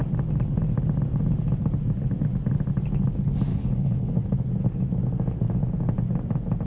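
Rocket roar of the Falcon 9 first stage's nine Merlin engines in ascent, as the rocket nears maximum dynamic pressure: a steady low rumble with continuous crackling.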